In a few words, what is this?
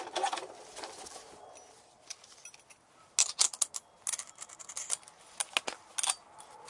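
angle grinder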